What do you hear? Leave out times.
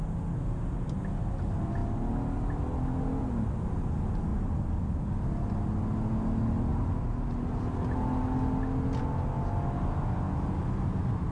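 Hyundai Santa Fe V6 accelerating, heard from inside the cabin.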